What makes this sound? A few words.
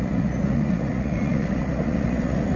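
truck engine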